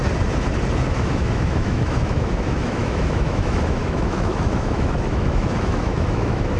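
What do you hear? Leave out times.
Honda VTR250 V-twin motorcycle cruising at about 100 to 110 km/h on an expressway: a loud, steady rush of wind and road noise with the engine running underneath.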